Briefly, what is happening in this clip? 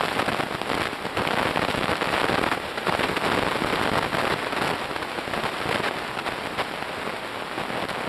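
Underwater crackle of snapping shrimp on a coral reef.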